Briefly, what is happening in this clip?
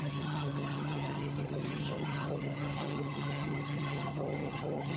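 Vehicle engine running at a steady pitch while travelling at speed, under rough wind and road noise on the microphone.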